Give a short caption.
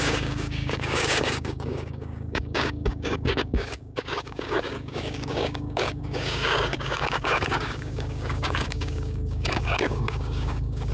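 Close handling noise.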